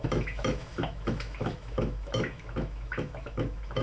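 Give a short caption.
Eggs frying in oil in a pan, crackling and spitting with quick, irregular pops.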